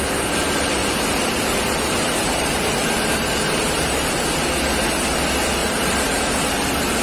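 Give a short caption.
Diesel engines in a tugboat engine room running steadily.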